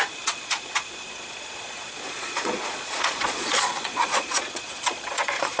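Plastic model parts being handled: a few light clicks, then more clicks and rubbing from about three seconds in as the interior tub of a 1/8 scale model car is moved over the chassis.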